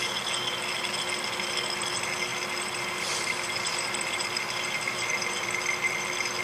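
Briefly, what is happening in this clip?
Sodium hydroxide solution running in a thin stream from an open burette into an Erlenmeyer flask of vinegar: a faint, steady trickle of titrant run in quickly to bring the titration near its endpoint. Under it is a steady room hum with a few faint ticks.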